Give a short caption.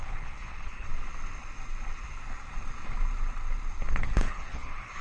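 Wind buffeting the action camera's microphone over the rumble and rattle of a Rocky Mountain Altitude full-suspension mountain bike rolling fast down dirt singletrack.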